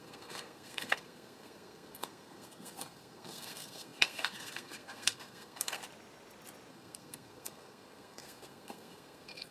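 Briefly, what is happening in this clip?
Paper planner stickers being peeled from their sheet and pressed onto planner pages.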